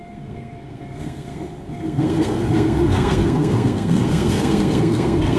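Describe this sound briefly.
Japanese level-crossing warning bell ringing in a steady repeating pulse.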